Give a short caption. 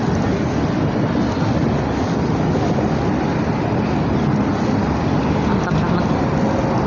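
Steady low rumble of outdoor city background noise, such as distant traffic, with wind on the microphone.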